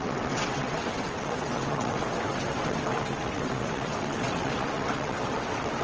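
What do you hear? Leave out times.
Heavy thunderstorm rain heard from indoors: a steady downpour with scattered sharper drop ticks, and thunder rumbling beneath it.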